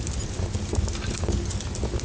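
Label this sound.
frying pan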